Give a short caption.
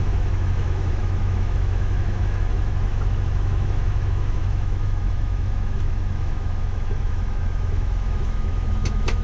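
Intercity coach driving on a wet highway, heard from the driver's cab: a steady low engine and road rumble.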